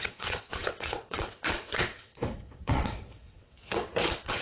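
A deck of large oracle cards being shuffled by hand: a run of quick card slaps and flicks, about three to four a second, with a duller thump about three seconds in and a short pause after it.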